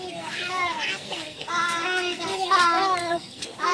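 Young children's high-pitched voices calling out and chanting in short phrases, loudest in the second half.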